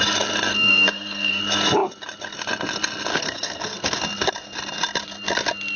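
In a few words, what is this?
RC excavator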